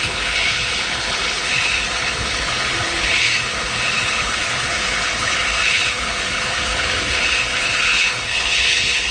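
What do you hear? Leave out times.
Radio-controlled model John Deere forage harvester running, its small motor giving a steady whine while it chops grass and blows it into a trailer, with a few light clicks along the way.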